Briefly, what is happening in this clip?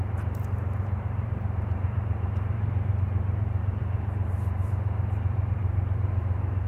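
Diesel locomotives of an approaching Norfolk Southern freight train, heard from a distance: a steady low engine rumble that slowly grows louder.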